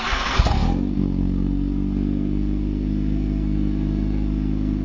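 VW Lupo's swapped-in 1.8-litre 20-valve turbo four-cylinder with a GT30 turbo, heard at the twin tailpipes of its new stainless-steel exhaust. A loud burst in the first second gives way to a steady, even idle.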